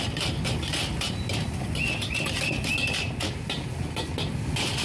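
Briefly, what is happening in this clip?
A metal ladle clanking and scraping against a steel wok while stir-frying rice: rapid, irregular clanks over a steady low rumble.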